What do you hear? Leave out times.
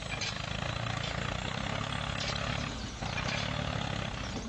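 Small motor of a handmade miniature Massey Ferguson 385 model tractor running steadily as it pulls a two-disc plough through sand.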